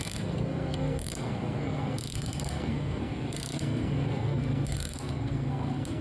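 Ratchet of a band-type piston ring compressor clicking as its key is turned to tighten the bands, squeezing the piston rings in before the piston goes into the bore. The clicks come in short bursts about once a second, with quicker single clicks near the end.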